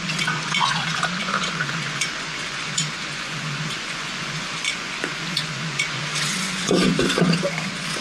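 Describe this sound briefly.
Scattered faint clicks and clinks of metal cookware and utensils being handled.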